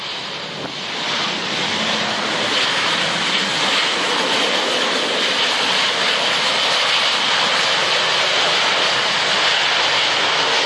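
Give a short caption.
Boeing 737-800's CFM56-7B jet engines spooling up in reverse thrust on the landing rollout, just after touchdown.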